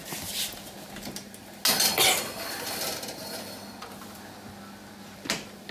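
Built-in oven door pulled open with a clattering clunk about one and a half seconds in, a foil-covered dish slid onto the oven rack, and the door pushed shut with a knock at the end, over a faint steady hum.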